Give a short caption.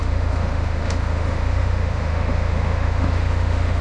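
A lifted Jeep Wrangler Rubicon's engine running with a steady low rumble.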